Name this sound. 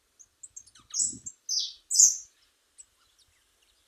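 songbird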